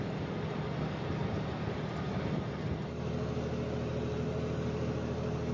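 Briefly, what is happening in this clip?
Tractor's diesel engine running steadily while pulling a furrowing implement through soil, heard close from the driver's seat, with a steady whine above the engine note.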